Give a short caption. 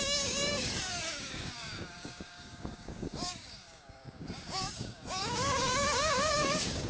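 OFNA Hyper 10SC RC truck's modified JL21 big-block nitro engine revving, its high whine rising and falling as the throttle is worked.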